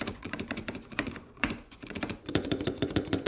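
Fast typing on the Epomaker Mini Cat 64, a mechanical keyboard with Epomaker Flamingo linear switches and dye-sub PBT keycaps in a stacked-acrylic case. After a brief pause about halfway through, typing goes on on a second 65% mechanical keyboard, with a deeper ring under the clicks.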